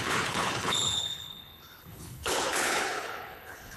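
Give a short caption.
Squash rally: about six hard hits of the ball off racket and walls, each echoing in the enclosed court.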